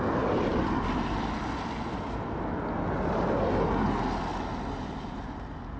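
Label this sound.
truck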